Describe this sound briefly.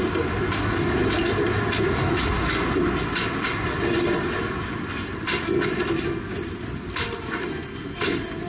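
Irregular sharp knocks and clicks, about a dozen spread over the stretch.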